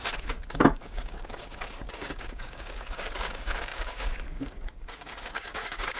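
Scissors cutting open a thin plastic poly mailer, with one sharper snip about half a second in, then the plastic crinkling and rustling as hands pull the bag open.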